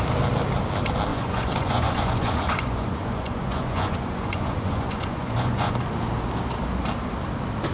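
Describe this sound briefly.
Wind rushing over the microphone of a handlebar-mounted camera and road rumble from a bicycle rolling through city traffic, with motor vehicles running nearby.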